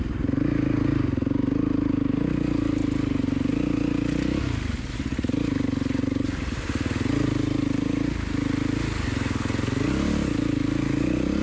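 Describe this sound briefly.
Enduro motorcycle engine running under load, its revs rising and falling as the throttle is worked.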